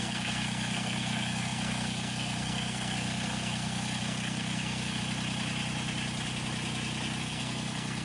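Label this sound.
tractor engine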